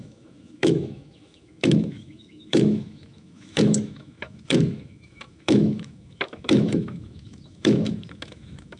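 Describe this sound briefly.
Axe chopping into a peeled log, cutting out a notch, each blow a sharp woody chop.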